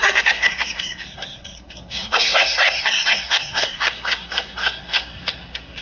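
High-pitched giggling laughter in quick runs of short pulses, with a short break about one and a half seconds in.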